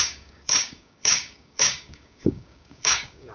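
Hammer striking the steel head of an axe wedged in a log: sharp metal-on-metal clinks about twice a second, driving the axe in to split the wood. Six hard strikes, with one softer knock about halfway through.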